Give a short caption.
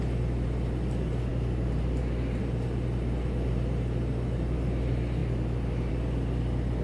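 Steady low mechanical hum with an even hiss.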